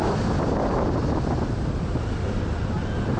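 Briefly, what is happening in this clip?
Wind buffeting the microphone over the steady low drone of a small river cruise boat's engine, with water rushing along the hull.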